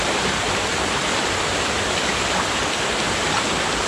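Fast water of a boulder-strewn stream rushing steadily over and between the rocks.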